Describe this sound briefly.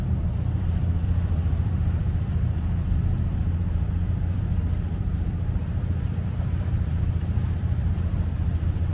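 Engine of a river water bus running at cruising speed, heard on board as a steady low drone with a haze of noise above it.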